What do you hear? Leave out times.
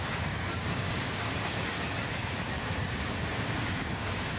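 Empty grain hopper wagons of a freight train rolling past: steady noise of steel wheels running on the rails.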